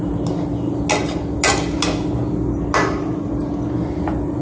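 A flat metal dosa ladle scrapes and knocks against a metal pan as it stirs a thick, crumbly coconut-and-sugar burfi mixture, with a few sharp clinks, the loudest about a second, a second and a half and three seconds in. The stirring is kept up non-stop so the mixture does not catch on the bottom. A faint steady hum runs underneath.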